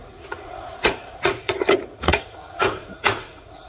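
Hammer striking a socket extension set on a seized EGR cooler bolt of a 2015 Ford F-250 Power Stroke: six sharp strikes, about two a second, starting about a second in. The blows shock the bolt loose so it can be spun out rather than snapped.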